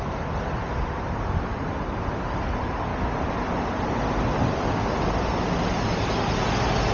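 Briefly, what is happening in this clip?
Road traffic on a city street: a steady wash of passing cars and buses.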